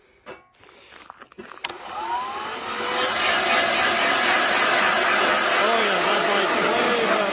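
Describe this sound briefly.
StrikeMaster Lithium battery-powered ice auger running.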